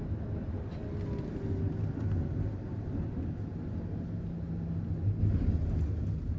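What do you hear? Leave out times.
Konstal 105Na tram running, heard from inside the car: a steady low rumble of wheels on the rails, with the faint whine of the gear transmission rising and falling in pitch as speed changes. A few sharp clicks come late on.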